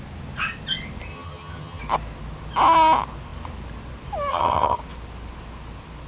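A one-month-old baby making short fussy vocal sounds: faint squeaks early, then a brief pitched cry about three seconds in and a breathier one about four and a half seconds in.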